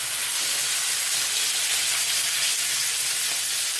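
Marinated fish pieces shallow-frying in hot coconut oil: a steady, even sizzle with fine crackling.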